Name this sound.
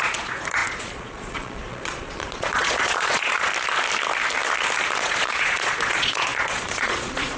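audience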